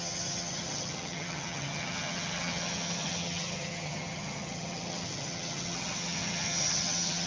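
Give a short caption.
Alstom Coradia LINT 41 (class 648) diesel multiple unit pulling away and accelerating, its diesel engines running under load with the engine note changing in steps.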